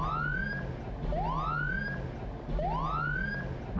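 Siren giving three rising whoops about 1.3 seconds apart, each climbing and then levelling off, over a low steady drone.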